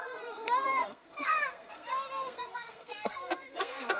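Young children's excited voices, high squeals and chatter, with a few short clicks near the end.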